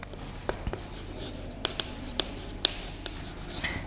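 Chalk writing on a blackboard: light scratching broken by a string of short, irregular taps as the letters are formed.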